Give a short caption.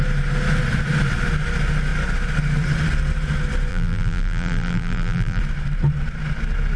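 Valtra N101 tractor's diesel engine running steadily under load while it pushes a snow plough.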